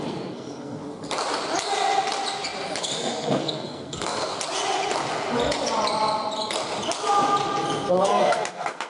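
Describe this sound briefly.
Hand pelota rally.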